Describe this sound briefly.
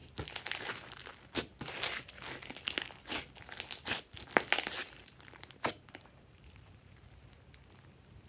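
Hands squeezing, stretching and pressing glossy slime mixed with small beads, making sticky crackling clicks. The clicks come in bursts.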